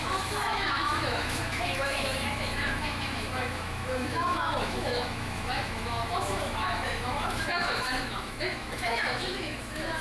Aly., Ln., Sec., Zhongxiao E. Rd., Taipei City - Ice cream shop
inside the Ice cream shop, Sony PCM D50 + Soundman OKM II